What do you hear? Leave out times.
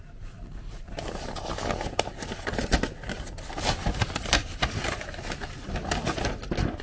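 Paper gift wrapping being handled and pulled off a box by hand.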